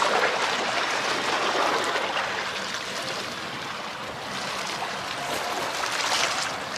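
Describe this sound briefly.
Small waves lapping and trickling over shoreline stones, the wash rising and falling in surges.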